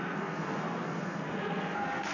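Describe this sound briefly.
Hockey game sounds on a rink: skates scraping and sticks and puck clattering under a steady wash of rink noise.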